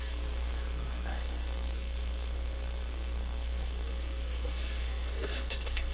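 A metal fork clinking and scraping against a large plate of noodles, a short cluster of clicks about five to six seconds in, over a steady electrical hum.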